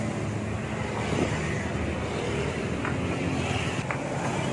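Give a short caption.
Steady street traffic noise.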